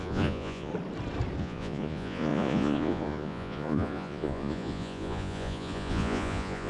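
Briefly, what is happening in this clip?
Wind buffeting the microphone and small waves lapping at a gravel shore.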